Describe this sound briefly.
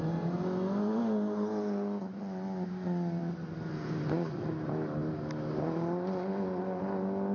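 Peugeot 106 rally car's engine driven hard, its pitch climbing under acceleration and dropping back at each gear change or lift, over and over.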